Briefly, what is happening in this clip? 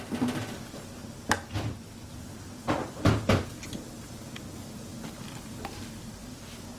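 Plastic spatula scraping and knocking against an aluminium wok while stirring a thick mass of cooked macaroni.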